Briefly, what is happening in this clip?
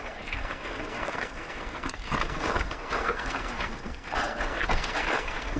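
Mountain bike crawling over boulders on a rocky technical climb: tyres scuffing and grinding on rock.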